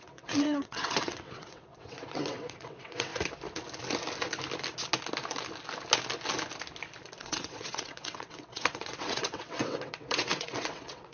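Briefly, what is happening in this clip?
Continuous crinkling and rustling of packaging and paper as snack packets are handled in a box and a booklet's pages are turned, in many small irregular crackles.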